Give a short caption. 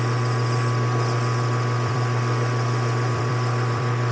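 Metal lathe running with a steady low hum while a parting tool cuts through the spinning round stock to part off a small bushing.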